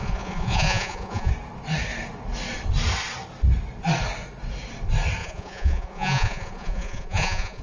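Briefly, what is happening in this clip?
A man breathing hard in short, sharp puffs while doing repeated burpees, with low thumps of his hands and feet landing on a carpeted floor.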